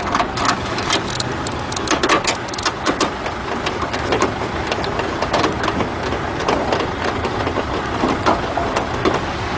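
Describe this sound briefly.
Irregular clicks, taps and scrapes of a hand nut driver turning out the top mounting bolts of a car headlight.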